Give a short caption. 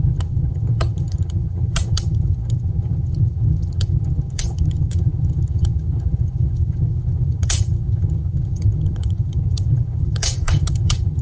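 Wood fire burning in a fireplace: irregular sharp crackles and pops of the burning wood over a steady low rumble.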